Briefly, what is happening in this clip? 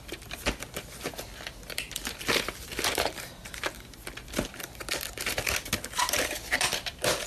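Plastic VHS clamshell cases and a cassette being handled: irregular clicks, snaps and knocks of hard plastic, with bursts of rustling.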